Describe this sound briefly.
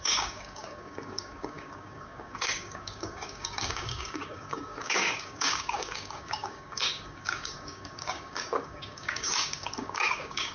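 Close-up eating sounds: irregular wet smacks, clicks and chewing as okra stew and a piece of stewed meat are eaten with the fingers, over a faint steady hum.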